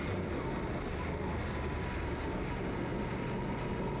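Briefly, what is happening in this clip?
Yamaha Ténéré 700's parallel-twin engine running while under way.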